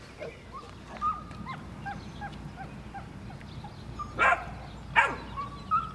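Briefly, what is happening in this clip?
Working-dog puppies yipping and barking at cattle in high, short yaps, some sliding in pitch.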